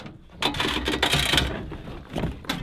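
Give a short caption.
A hound scrambling into an aluminium dog box, its claws scraping and knocking on the metal.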